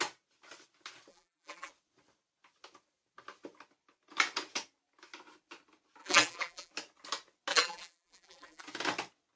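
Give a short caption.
Irregular clicks, knocks and clatter of plastic parts being handled and taken apart on a Dyson DC41 vacuum cleaner, with a few bunches of quicker clicking.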